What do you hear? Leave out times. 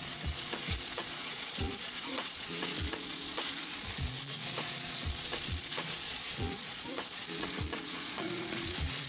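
Shredded vegetables sizzling as they fry in oil in a metal pan, with a steady hiss throughout. A silicone spatula stirs them, knocking and scraping against the pan at irregular intervals.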